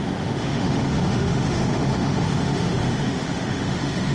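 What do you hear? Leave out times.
Strong wind blowing steadily.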